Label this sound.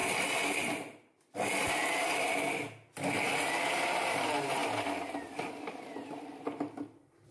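mixer grinder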